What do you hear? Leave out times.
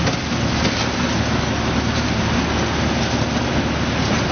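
Heavy demolition excavators with concrete shears at work: diesel engines running under load with a steady low hum, while concrete is crunched and broken rubble clatters and cracks.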